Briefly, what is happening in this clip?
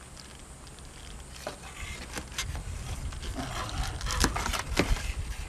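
Handling noise from fitting an adhesive gasket strip along the ridge of a steel panel roof.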